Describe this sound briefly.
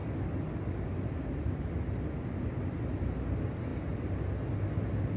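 Steady low rumble of city background noise, the hum of distant traffic and building machinery across a dense high-rise estate.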